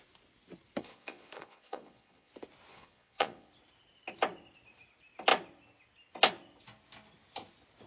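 Hammer blows on metal, about one a second, each sharp strike ringing briefly, as parts of a seized forklift drum brake are knocked loose.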